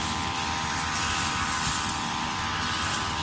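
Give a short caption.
Two-stroke backpack brush cutter running steadily at cutting speed, a high-pitched engine drone.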